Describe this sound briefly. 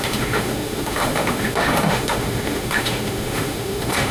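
A slim DVD drive being pushed and wiggled into a tight drive bay of a Dell desktop case.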